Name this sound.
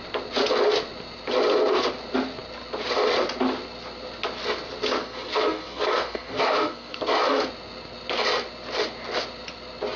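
block plane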